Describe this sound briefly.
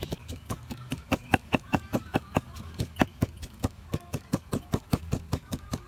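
Wooden pestle pounding chopped herbs in a wooden mortar.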